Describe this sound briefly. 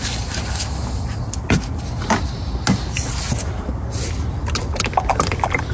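Engine oil being poured from a plastic jug into a plastic funnel: scattered light clicks and taps of the plastic jug and funnel being handled, over a low steady rumble.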